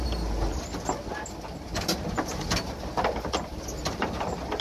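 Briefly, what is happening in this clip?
Toyota FJ40 Land Cruiser crawling over a rocky trail, heard from inside the cab: a steady low engine rumble with frequent knocks and rattles from the body and running gear as it lurches over the rocks.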